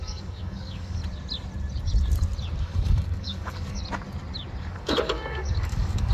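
Wind rumbling on the microphone, with small birds chirping throughout and a short livestock bleat, as from a goat or sheep, about five seconds in.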